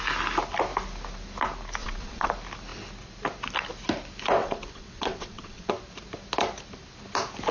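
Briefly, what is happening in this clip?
Fidget toys handled close up: scattered sharp clicks and crinkly, crunchy handling noises, including a hand squishing a bowl of water beads, broken by a few brief dropouts.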